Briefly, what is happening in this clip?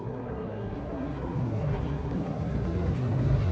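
Cars driving past one after another, their engines revving and accelerating, with exhaust notes that climb in pitch through the gears several times.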